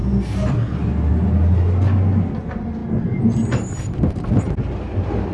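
Rooftop job-site noise: a low steady motor drone that stops about two and a half seconds in, then scattered knocks and clatter of wood and tools, with a brief high squeal near the middle.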